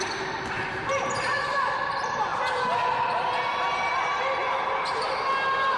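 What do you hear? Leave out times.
A basketball being dribbled and bounced on a hardwood court during live play, irregular knocks throughout. Players and coaches call out over it, and the sound echoes in a large hall.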